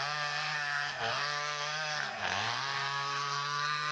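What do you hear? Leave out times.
Maestro mini chainsaw ripping a leucaena log lengthwise into planks, its engine held at high revs.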